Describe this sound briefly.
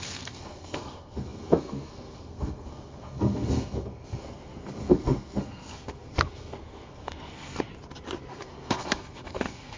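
A cardboard trading-card hobby box being opened and its foil packs handled.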